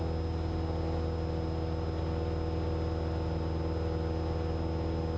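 Cessna 172's piston engine and propeller at full climb power, a steady drone heard inside the cabin.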